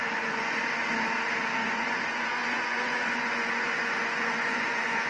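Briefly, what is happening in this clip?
Countertop electric blender running steadily at one speed, its motor humming as it blends milk, melon and peaches into a milkshake.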